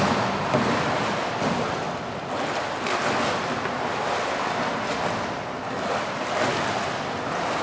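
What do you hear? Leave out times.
Pool water splashing and sloshing as a narrow racing kayak capsizes and its paddler hangs upside down beneath it during a rolling drill.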